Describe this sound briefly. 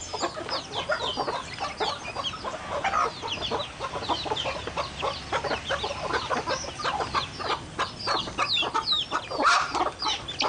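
A flock of chickens clucking and chattering while feeding, with many short high peeps from chicks among them.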